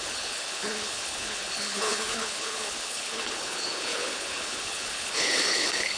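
Flying insects buzzing faintly, a wavering hum that comes and goes. About five seconds in there is a brief louder rasp, and just after it a single short click with a falling sweep.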